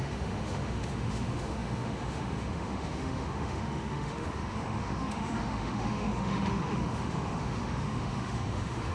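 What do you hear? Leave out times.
City street traffic noise: a steady wash of car engines and tyres.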